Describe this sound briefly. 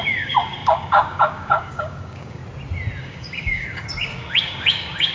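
Turkey calling.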